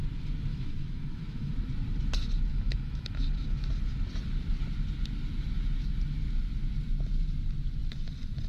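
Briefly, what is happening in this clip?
Car interior noise while driving: a steady low rumble of the engine and tyres on the road.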